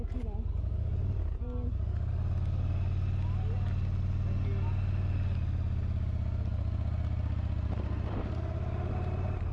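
Yamaha V Star 1100 Silverado's V-twin engine, heard from the pillion seat, picking up about one and a half seconds in and then running steadily as the bike rides along, with a low drone.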